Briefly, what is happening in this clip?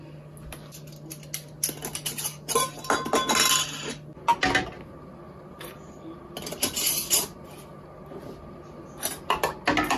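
Glass canning jars clinking and knocking against one another and the aluminum pressure canner as they are set in, in scattered bursts.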